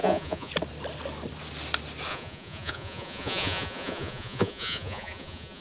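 Water splashing and sloshing with scattered clicks and knocks from a hooked carp being played.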